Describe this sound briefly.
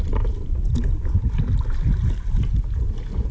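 Double-bladed kayak paddle strokes, the blades dipping and splashing in the water on alternate sides, over a loud low rumble.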